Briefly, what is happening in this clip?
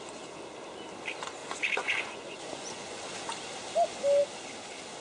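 Reed-bed ambience.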